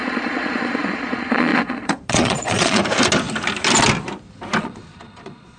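A handheld video camera being fiddled with to get it working: a steady hiss for about two seconds, then a quick flurry of clicks and knocks, and a few fainter clicks near the end.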